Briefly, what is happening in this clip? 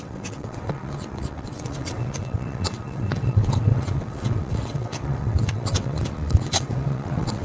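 Kitchen knife slicing peeled bananas on a cutting board: irregular sharp taps as the blade meets the board, over a faint low hum.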